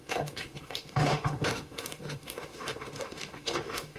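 Spatula stirring thick, wet masala paste in a pan: irregular squelching and scraping clicks.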